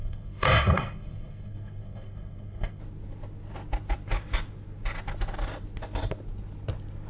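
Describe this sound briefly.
Vegetable peeler drawn along an eggplant: short rasping strokes of the blade stripping the skin, coming in irregular clusters.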